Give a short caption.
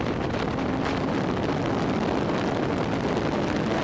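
Yamaha R1 inline-four motorcycle engine of a Locost racing car running hard at racing speed, heard onboard under heavy wind noise on the microphone; its pitch climbs in several pulls through the gears.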